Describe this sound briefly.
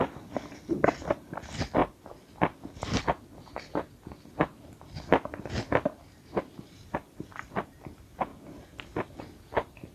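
Close-miked chewing of a crunchy, snow-white lump.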